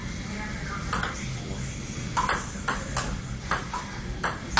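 Table tennis ball clicking off paddles and the table in a rally. There is one click about a second in, then a run of quick clicks a few tenths of a second apart from about two and a half seconds on.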